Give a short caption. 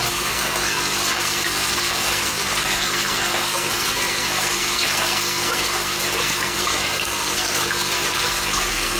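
Aquarium water trickling and splashing steadily, with a low steady hum underneath.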